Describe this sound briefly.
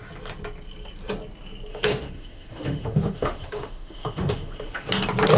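Hands handling a plastic washing-machine water inlet solenoid valve and its test cable: scattered clicks, knocks and rattles.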